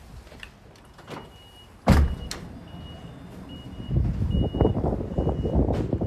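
Toyota Hiace power sliding door in operation, its warning buzzer giving a run of short, evenly spaced high beeps as the door slides closed. There is a sharp thump about two seconds in. The door motor and rollers run on the track with a rising rumble in the last few seconds.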